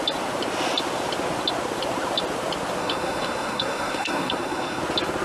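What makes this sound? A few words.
siren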